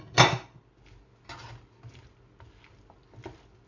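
Two sharp knocks against a nonstick wok about a second apart, then lighter scrapes and clicks as a slotted spatula stirs chicken and sliced vegetables in the pan.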